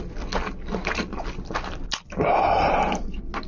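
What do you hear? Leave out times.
Close-miked ASMR chewing of cooked prawn meat: a dense run of wet mouth clicks and smacks.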